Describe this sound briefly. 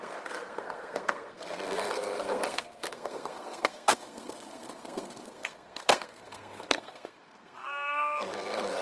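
Skateboarding on concrete: wheels rolling, with sharp cracks of the tail popping and the board landing.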